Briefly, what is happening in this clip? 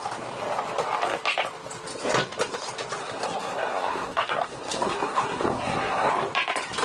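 Irregular knocks and clatters inside an empty box trailer: boots on the trailer floor and a large tractor tyre being moved about during unloading.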